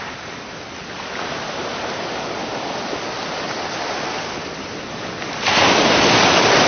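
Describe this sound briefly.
Surf.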